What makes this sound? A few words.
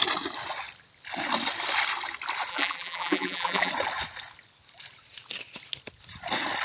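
water splashing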